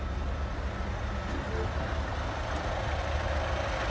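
ScotRail Class 156 Sprinter diesel multiple unit moving slowly past along a station platform: a steady low drone from its underfloor diesel engines, with a rushing noise that grows louder over the last second or so as a coach goes by close.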